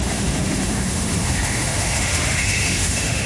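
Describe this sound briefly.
Hot rods and classic cars cruising slowly past, their engines running low and steady.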